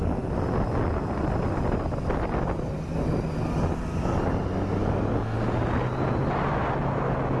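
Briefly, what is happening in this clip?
Triumph Street Triple 675's inline three-cylinder engine running steadily while the motorcycle cruises, under a heavy rush of wind and road noise.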